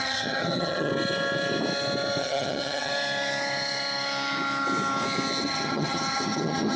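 Radio-controlled model helicopter's nitro (glow-fuel) engine and rotor running at a steady, even pitch while it hovers low.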